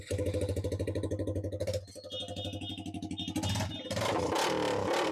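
Yamaha R15 V4's 155 cc single-cylinder engine running loud with its exhaust open, no muffler or bend pipe fitted, a rapid rough pulsing straight out of the header stub. About four seconds in it is revved up and held higher.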